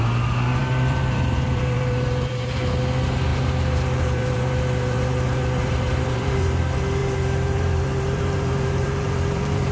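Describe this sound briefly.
Snowmobile engine running steadily while riding over snow, heard from the rider's seat: a constant low drone with a higher whine that wavers slightly in pitch, easing off briefly a couple of times.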